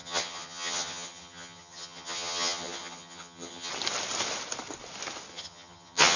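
Leafy rose bramble rustling and crackling as a Fiskars XA23 brush hook is hooked and dragged through it, with one sudden, much louder swing cutting into the brush about six seconds in.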